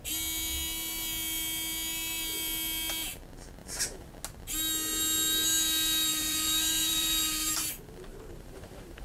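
A 1/10-scale RC4WD Warn 9.5cti winch's small electric motor runs twice with a steady whine, about three seconds each time, paying out the line and then reeling it back in. The second run is louder, and a few clicks come just before it.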